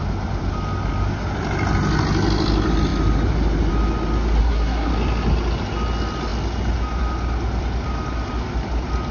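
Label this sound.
reversing alarm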